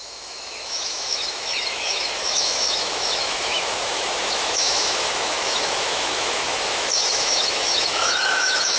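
Outdoor ambience fading in: a steady hiss with many quick, high chirping calls throughout, and a steady buzzing call about a second long near the end.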